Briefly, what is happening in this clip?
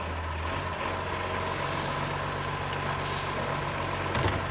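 Iveco side-loader garbage truck approaching, its diesel engine running steadily and getting louder as it nears.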